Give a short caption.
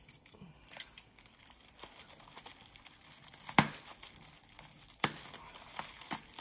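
Plastic packing wrap crinkling as it is handled and cut with a small utility knife.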